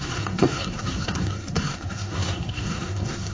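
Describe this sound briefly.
Nuts (sliced almonds, fox nuts, cashews) frying in ghee in a nonstick pan and being stirred with a spatula: scraping, knocking and clattering of nuts against the pan.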